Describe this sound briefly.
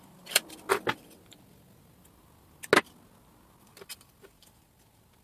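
Small metal hand tools and parts handled on a wooden workbench: irregular sharp clicks, taps and clatters.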